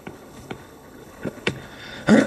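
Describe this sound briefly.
A stylus tip ticking lightly on a tablet's glass screen as words are handwritten: a few sparse, faint taps.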